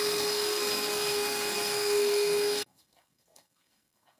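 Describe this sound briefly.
Canister vacuum cleaner motor running steadily.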